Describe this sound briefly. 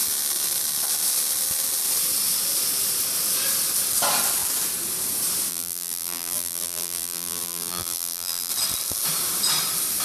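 Robotic MIG welding arc: a steady sizzling hiss with crackling spatter, and a few sharper pops.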